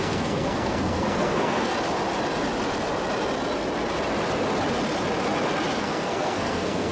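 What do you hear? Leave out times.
CSX mixed freight train passing at speed.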